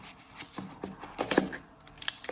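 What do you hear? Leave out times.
Handling noise from a polycarbonate watch and its link bracelet: scattered small clicks and rattles as the links and clasp are flexed.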